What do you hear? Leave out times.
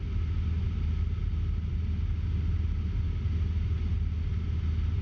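Cessna 150's Continental O-200 four-cylinder engine and propeller in flight, a loud, steady drone that does not change.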